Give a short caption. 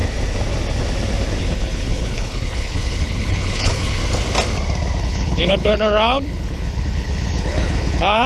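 Honda Africa Twin CRF1000L parallel-twin motorcycle riding at road speed.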